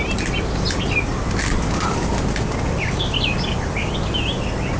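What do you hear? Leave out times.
Birds chirping now and then over steady low background noise.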